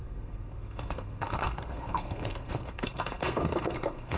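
Plastic blister packaging of an air pistol being handled: irregular clicks and crinkles starting about a second in.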